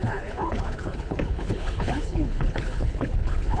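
Footsteps knocking on wooden stair treads as several people climb, under people's voices talking.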